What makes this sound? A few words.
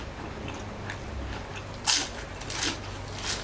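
crunching food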